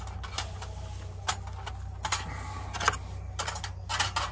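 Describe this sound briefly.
Irregular light clicks, taps and knocks of metal camping cookware being handled, over a steady low hum.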